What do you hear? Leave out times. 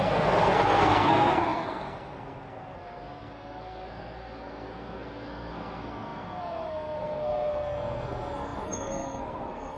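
A column of wheeled armoured vehicles driving along a road.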